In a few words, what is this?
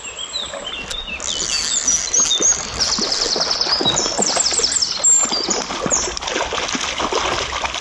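fish splashing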